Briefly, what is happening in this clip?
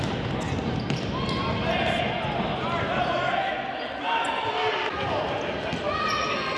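Many voices of players and spectators calling and chattering, echoing in a gymnasium, with the sharp thuds of a futsal ball being kicked and bouncing on the hardwood floor.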